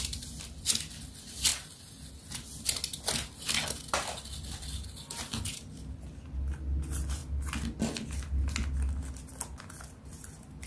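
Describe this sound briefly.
Folded paper spinning tops spun by hand on a tabletop: papery rustling and scraping as they spin, broken by many sharp clicks and taps as they are launched and handled.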